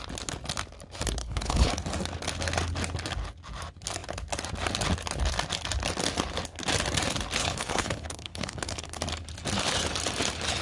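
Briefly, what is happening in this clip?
LEGO set packaging being torn open and handled: dense crinkling and tearing with many small clicks.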